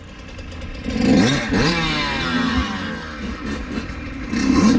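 Dirt bike engine revving up about a second in, its pitch falling away after, then rising again near the end.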